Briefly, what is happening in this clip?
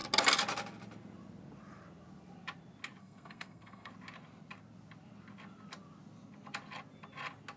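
Hard clinking and clattering from handling a homemade go-kart trailer.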